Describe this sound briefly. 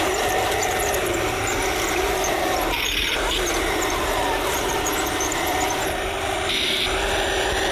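1/16 scale Torro RC Sturmtiger model tank driving, with a steady whine. A few short hissing bursts break in.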